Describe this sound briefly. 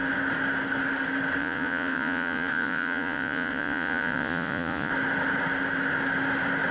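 Jet ski engine running steadily at cruising speed, holding the same pitch throughout, with the hiss of water rushing past.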